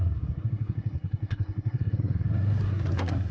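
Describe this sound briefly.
Engine of a Ranger side-by-side utility vehicle running as it drives through tall weeds, with a few sharp knocks and clatter from the front-mounted plow and half-drum over bumps.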